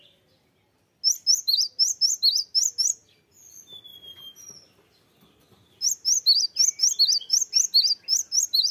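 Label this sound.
tit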